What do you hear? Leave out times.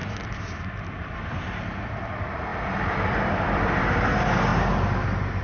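Steady road and engine noise heard from inside a moving car.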